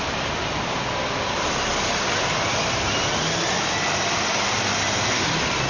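Mercedes-Benz Arocs concrete mixer truck's diesel engine running as the truck drives past, a steady dense noise that gets a little louder about one and a half seconds in.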